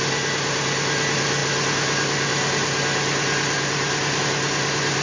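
Ford F-150 truck engine idling steadily.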